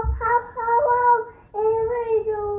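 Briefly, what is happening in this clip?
A toddler singing in a high voice, long held notes that slide up and down in a few phrases with short breaks.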